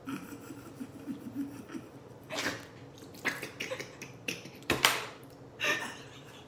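Stifled laughter from a man and a woman trying not to laugh: several sharp breathy snorts and bursts of breath through the nose, the loudest a little after four and a half seconds in.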